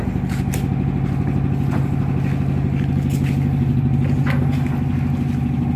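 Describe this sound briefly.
Tugboat's diesel engine running with a steady low drone, with scattered light knocks and clanks of work on the steel deck.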